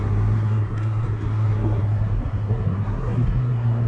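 Car engine drone heard from inside the cabin while driving: a steady low hum that holds its pitch.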